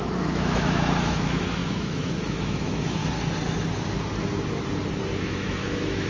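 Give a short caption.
A motor vehicle's engine running steadily.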